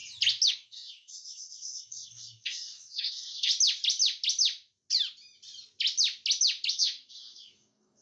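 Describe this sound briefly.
Bar-winged prinia (ciblek) singing in its cage.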